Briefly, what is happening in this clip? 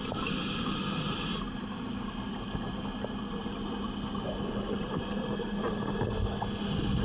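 Scuba regulator breathing underwater.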